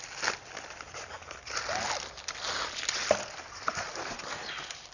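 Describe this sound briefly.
Crinkling and rustling of a nylon storage bag and the clear plastic wrap around a bundle of chimney-sweep rods as they are unpacked and handled, with a few light knocks.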